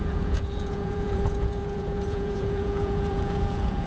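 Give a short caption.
Airbus A320 on its landing rollout, heard from inside the cabin: a loud, steady low rumble of the engines and the wheels on the runway.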